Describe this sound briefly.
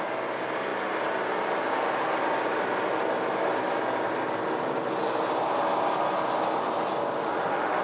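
Hubbub of a roomful of people talking at once, a steady mass of overlapping voices with no single voice standing out.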